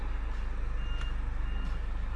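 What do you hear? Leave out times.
Engines of tanks and other heavy military vehicles running with a deep, steady rumble.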